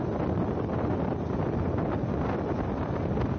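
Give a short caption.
Wind buffeting the microphone, a loud, steady, rumbling noise.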